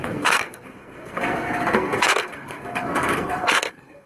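Airsoft gunfire in single shots: four sharp cracks, roughly a second to a second and a half apart.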